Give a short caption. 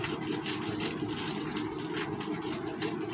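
A steady mechanical hum throughout, with irregular crinkling and rustling of plastic snack sachet strips being handled.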